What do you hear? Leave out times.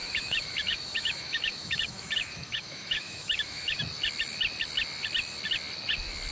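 Wild bush ambience: a steady high-pitched insect trill.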